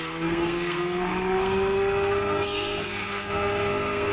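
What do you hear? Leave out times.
Grass chopper driven by a 1 HP electric motor, running with a steady hum and the hiss of its blades chopping elephant grass.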